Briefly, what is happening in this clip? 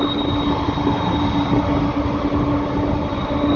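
Train rolling on the rails.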